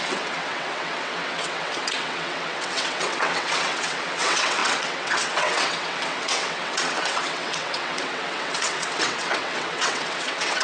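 Irregular clicks, knocks and scrapes of tools and parts being handled while a car's radiator is taken out, over a steady low hum. The knocks grow thicker about three and a half seconds in and again near the end.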